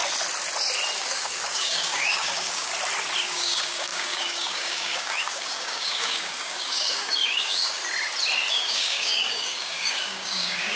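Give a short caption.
Many small birds chirping and calling over a steady background hiss.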